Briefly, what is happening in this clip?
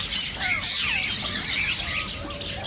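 Rose-ringed parakeets (Indian ringnecks) calling in an aviary.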